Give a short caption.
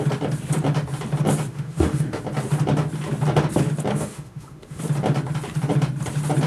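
Soft yeast dough being kneaded by hand in an enamel bowl: repeated irregular squishing, pressing strokes of palm and fingers on the dough and the bowl, over a steady low hum.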